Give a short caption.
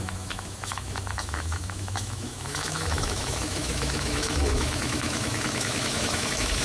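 Wilesco model compound steam engine running on live steam: a fast soft clicking of the mechanism.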